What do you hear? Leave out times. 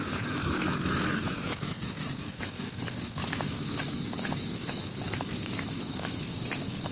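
Two motor vehicles pass on a wet road.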